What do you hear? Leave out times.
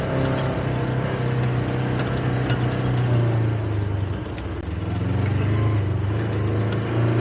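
Polaris Ranger XP 1000 side-by-side's engine running as it drives over rough grass, with the odd knock and rattle from the buggy.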